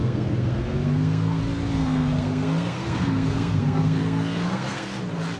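Big-engined mud racing pickup running hard down a mud track, its engine note climbing, dipping briefly about three seconds in, then falling away near the end, with a spray of mud and dirt over it.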